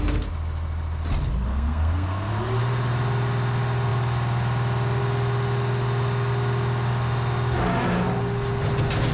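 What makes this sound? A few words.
machinery engine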